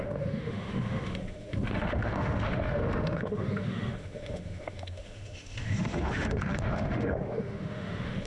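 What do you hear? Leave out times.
Scuba diver breathing through a regulator underwater.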